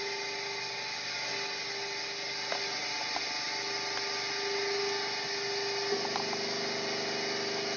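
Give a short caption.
Ultimaker 2 3D printer running, its fans giving a steady whine.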